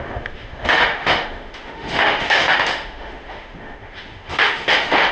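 Sharp knocks or clacks in three quick groups of two or three.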